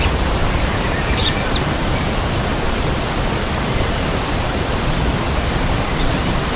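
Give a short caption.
A shallow rocky stream running over stones with a steady rush of water. Small songbirds chirp in short bursts over it several times.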